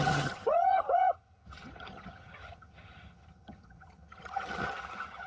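A big hooked striped bass thrashing and splashing at the surface on the line, a loud splash right at the start, followed by two short, loud calls that rise and fall in pitch. A second, softer spell of splashing water comes about four and a half seconds in.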